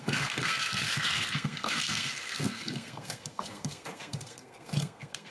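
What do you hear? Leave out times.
Puppies playing: dog sounds over many small clicks and scuffles of paws and toys on a parquet floor.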